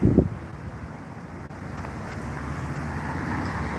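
Wind rushing over a phone microphone outdoors: a steady low rush that slowly grows louder, with one brief louder burst just after the start.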